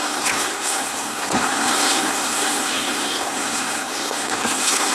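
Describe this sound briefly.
Buzzing of a wintering Buckfast honeybee colony from the opened hive, broken by sharp clicks of a metal hive tool on the frames and plastic film.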